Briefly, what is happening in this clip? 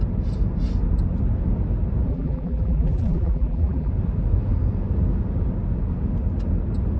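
Car driving at highway speed, heard from inside the cabin: a steady low rumble of road and tyre noise with the engine underneath.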